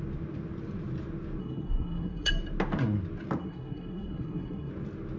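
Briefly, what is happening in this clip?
Kitchen food prep with a steady low hum throughout.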